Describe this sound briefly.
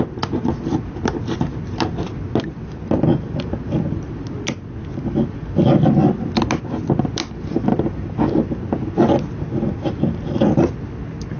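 Samsung Galaxy S4 plastic mid-frame being pressed down onto the phone's housing, its clips snapping into place in a string of irregular sharp clicks, with rubbing and knocking of fingers on the plastic in between.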